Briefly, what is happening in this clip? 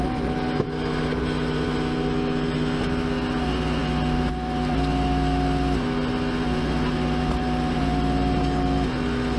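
Small gasoline engine of a Ruggedmade 22-ton hydraulic log splitter running steadily.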